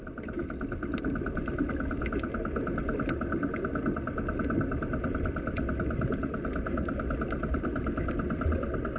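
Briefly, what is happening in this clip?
Boat engine running steadily, heard underwater as a continuous drone with a fast even pulse.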